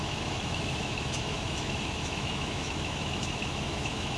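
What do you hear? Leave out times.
Large intercity coach's diesel engine idling, a steady low rumble.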